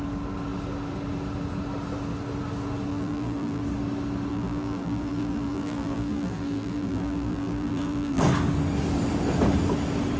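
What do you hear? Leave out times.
Kawasaki C751B metro train heard from inside as it draws to a stop at the platform.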